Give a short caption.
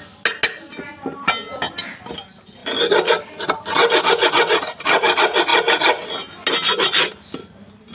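A terry towel rubbed quickly back and forth over a rusty iron hoe blade, giving a fast, even, scratchy rasp. It comes in two long spells with a short pause between them.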